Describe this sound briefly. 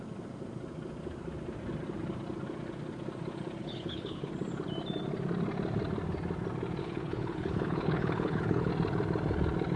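Diesel locomotive engine running, with a steady low throb that gets steadily louder.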